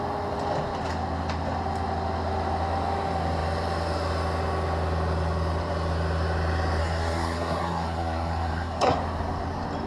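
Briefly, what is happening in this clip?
Caterpillar 305.5E2 mini excavator's diesel engine and hydraulics running steadily under load, a constant drone with a steady pitched tone over it, while the bucket works a tree stump out of the ground. Scattered sharp knocks and snaps of wood and roots.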